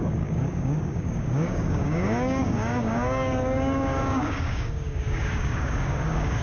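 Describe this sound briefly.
Snowmobile engine running at speed, with wind and track noise throughout.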